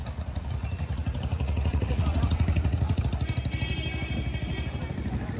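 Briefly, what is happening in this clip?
A motorbike engine running close by on a busy street.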